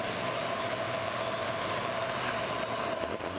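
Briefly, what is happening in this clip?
Multirotor drone's electric motors and propellers humming steadily in flight, heard from the onboard camera, with rushing air noise over the microphone.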